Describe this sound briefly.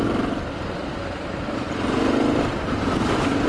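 Yamaha XT 600 single-cylinder motorcycle riding in city traffic, heard from a helmet-mounted camera with steady wind rush over the microphone.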